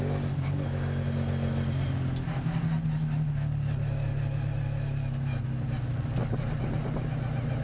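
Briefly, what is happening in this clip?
Classic Mini's 1380 cc A-series engine running at low revs, heard from inside the cabin, with a steady low note that shifts only slightly. It is punctuated by a few sharp clicks or knocks.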